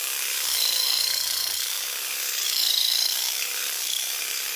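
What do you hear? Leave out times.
MUSASHI WE-700 corded electric weeding vibrator buzzing steadily as its vibrating fork blade works into the soil around a weed, the pitch sagging briefly several times.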